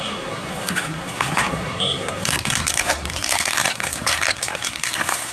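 Packaging crinkling and rustling while a new motherboard is unpacked from its box, with dense crackling from about halfway through.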